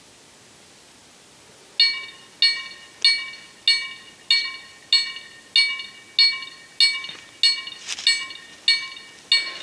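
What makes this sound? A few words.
crossing bell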